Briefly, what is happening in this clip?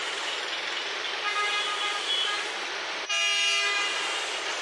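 Busy street junction traffic: motorcycles and cars running.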